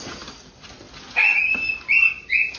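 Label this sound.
cat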